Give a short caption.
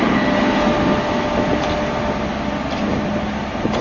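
Korail 8000-class electric locomotives moving off slowly, a steady hum with several fixed tones that fades as they draw away.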